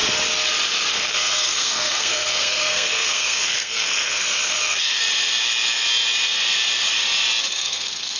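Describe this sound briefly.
Electric angle grinder cutting and grinding steel, a harsh grinding hiss over the motor's whine, which drops in pitch as the disc is pressed into the metal.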